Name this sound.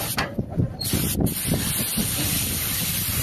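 spray gun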